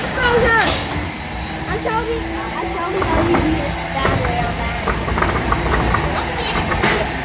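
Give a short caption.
Spectators chattering around a beetleweight robot-combat arena, with a few sharp knocks of robots hitting the arena.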